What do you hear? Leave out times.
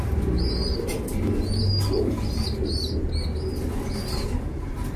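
Birds in a pigeon loft calling.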